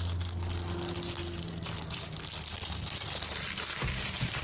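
Clear plastic sleeve crinkling and rustling as a rolled diamond-painting canvas inside it is handled and unrolled. The crinkling comes in irregular bursts and is loudest about three and a half seconds in.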